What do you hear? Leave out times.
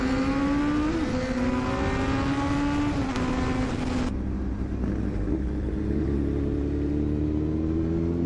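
Kawasaki inline-four sportbike engines heard from the rider's seat, accelerating hard through the gears. The engine pitch climbs and falls back at each upshift several times, under a steady rush of wind noise.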